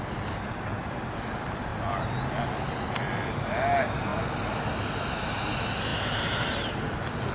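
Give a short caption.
The electric ducted fans of a Freewing F-22 RC jet whining as it flies a low pass on approach.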